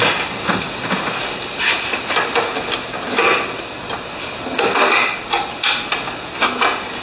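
Scattered light clicks and taps of a hand tool and plastic engine parts as the shroud of a Tecumseh lawnmower engine is taken apart, with a few sharper clicks.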